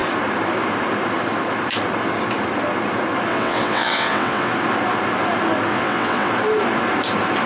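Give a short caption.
Soleus Air 8000 BTU portable air conditioner running on fan only, a steady low hiss of moving air while the compressor has not yet started.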